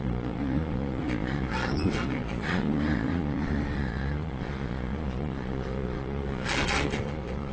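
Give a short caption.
Diesel railcar running along single track, heard from the driver's cab: a steady engine drone over rolling wheel-on-rail rumble. A few sharp knocks and clatters from the running gear.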